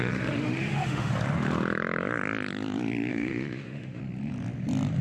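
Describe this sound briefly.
Motocross race bikes racing past on a dirt track, their engines repeatedly revving up and dropping back as the riders go through the jumps and turns.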